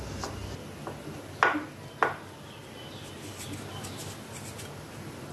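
Soft rubbing and patting of a hand pressing chicken wings into a dish of flour to coat them, with a few light scuffs, the two clearest a little under one and a half seconds in and about half a second later.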